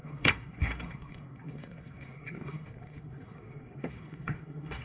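Scattered small clicks and taps of a steel tool and fingertips handling an open-backed watch case and its movement, over a low steady hum.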